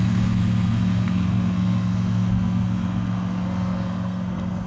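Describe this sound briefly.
IBIS Magic GS-700 light aircraft's propeller engine at takeoff power, a steady drone that fades gradually as the plane rolls away and lifts off.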